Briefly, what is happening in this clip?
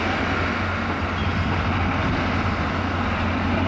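Cat D9R crawler bulldozer's diesel engine running under load as it pushes stumps and slash, its pitch rising briefly several times as the engine revs.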